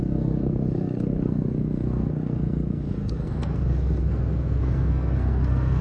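Steady wind and road rumble from riding a bicycle along a paved road, mostly low and swelling a little from about three and a half seconds in.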